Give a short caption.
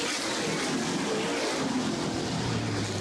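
Dirt-track race car engines running on a dirt oval, several cars at once, their engine notes shifting up and down in pitch as they lap.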